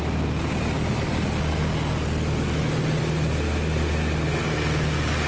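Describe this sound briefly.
Single-engine light aircraft's piston engine and propeller running steadily in flight, a loud low drone heard from inside the cockpit with rushing airflow over it.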